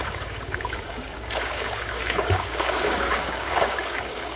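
Stream water running and splashing as people bathe and swim in it, with scattered small splashes and one sharper thump about halfway through.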